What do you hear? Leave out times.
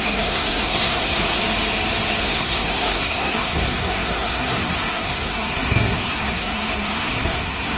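CNC turret lathe running an automatic G72 facing-and-chamfer cycle: the spindle turns the bar while a turret-mounted insert cuts across its face, giving a steady machine running noise.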